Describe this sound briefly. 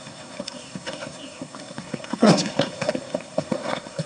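Hoofbeats of a Thoroughbred horse cantering on grass.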